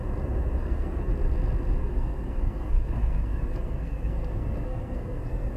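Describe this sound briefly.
Car driving at around 20 to 25 mph, heard from inside the cabin: a steady low rumble of engine and tyres on the road, with a faint engine hum that drifts slightly in pitch.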